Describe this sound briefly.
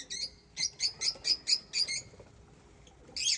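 A flock of peach-faced lovebirds chirping: repeated bursts of rapid, high-pitched chirps.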